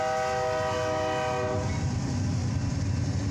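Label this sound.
freight train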